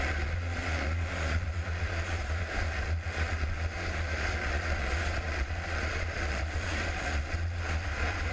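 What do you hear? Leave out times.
Polaris race snowmobile's engine running hard at steady high revs while the sled travels at speed, with a constant low rumble of wind buffeting the helmet-mounted microphone.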